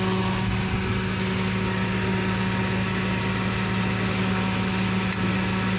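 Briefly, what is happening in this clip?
Steady hum of a Suzuki Carry DA63T mini truck idling, with its electric radiator fan running. The auxiliary fan is wired direct, so it runs constantly.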